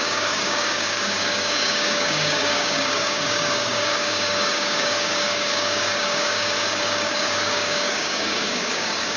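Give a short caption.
Euro Fine EF6239 1000-watt handheld vacuum cleaner running steadily, its motor giving a thin high whine over the rush of suction through the hose and brush nozzle.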